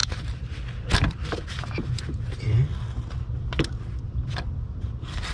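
Scattered metallic clicks and light scrapes of a ratchet and socket being handled and fitted onto the bolts of a car engine's VVT solenoid, at uneven intervals over a steady low hum.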